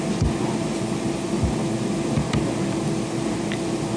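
Steady room and microphone hum with a faint steady tone, broken by about five soft clicks and low knocks, the loudest about half a second in, from a computer mouse and desk being handled.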